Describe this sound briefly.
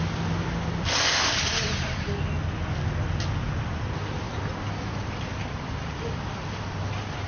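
Indistinct background voices over a steady low rumble of ambient noise.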